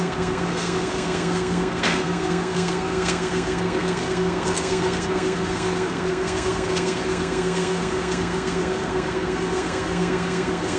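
Steady mechanical hum of an indoor shop's background, with an even hiss and a faint knock about two seconds in.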